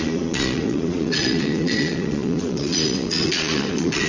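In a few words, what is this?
hoof rasp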